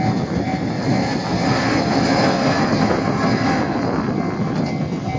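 Two-car diesel limited-express train approaching a level crossing, its running noise building over a couple of seconds, while the crossing bell keeps ringing.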